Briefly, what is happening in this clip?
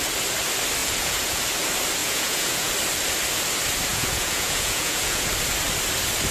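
Waterfall falling onto a rocky pool: a steady rush of falling water.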